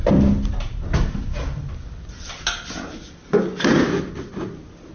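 A few knocks and scrapes of a long metal plasterer's straightedge being handled and set against a wall, irregularly spaced, the loudest near the end.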